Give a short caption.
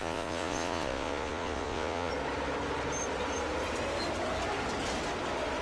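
Caterpillar D7F crawler bulldozer on the move: its diesel engine running and its steel tracks rolling, a loud, steady mechanical din.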